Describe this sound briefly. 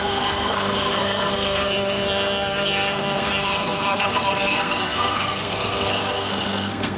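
Electric log-debarking machine's spinning cutter head shaving bark and wood from a pole fed through by hand: a rasping scrape over the motor's steady hum.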